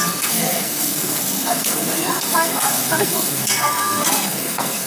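Food sizzling on a teppanyaki steel griddle while a metal spatula and fork scrape and tap against the hotplate. A few sharp metal clanks ring briefly, the loudest about three and a half seconds in.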